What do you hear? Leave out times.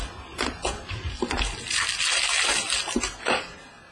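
Baseball trading cards being handled.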